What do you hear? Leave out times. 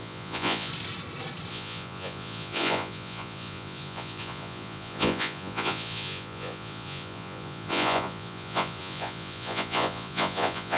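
A spatula stirring and tapping fried rice in a non-stick frying pan over faint frying sizzle. Scattered knocks and scrapes are heard.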